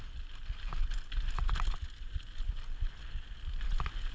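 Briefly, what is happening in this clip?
Mountain bike descending a dirt singletrack at speed: a steady low rush of wind on the microphone and tyres on the dirt, with the bike rattling and several sharp knocks over bumps.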